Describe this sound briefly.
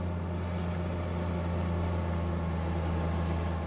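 Komatsu GD505A motor grader's diesel engine running with a steady low drone.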